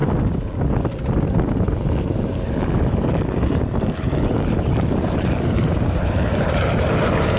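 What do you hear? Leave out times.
Bell 206 JetRanger III helicopter flying past.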